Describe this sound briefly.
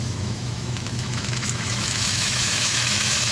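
Kabocha squash skin strips sizzling in a hot nonstick frying pan.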